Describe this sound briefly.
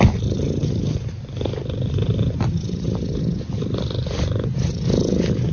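Tortoiseshell Maine Coon cat purring steadily with a low hum.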